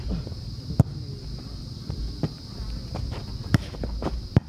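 A volleyball being hit by hand in a rally: a series of sharp slaps roughly a second apart, the loudest near the end. A steady high-pitched insect drone runs underneath.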